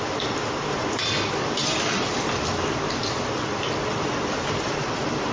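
Paneer cubes frying in hot oil in a kadhai with a steady sizzle, while a metal slotted spoon stirs them and clanks against the pan twice, about a half and one and a half seconds in, the first clank the louder.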